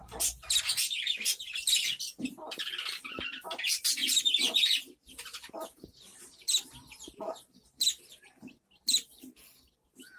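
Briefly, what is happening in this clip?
A fledgling songbird chirping.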